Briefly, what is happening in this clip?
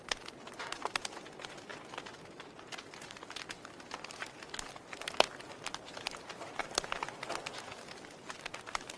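Wood fire burning in a fireplace: irregular sharp crackles and pops over a soft hiss.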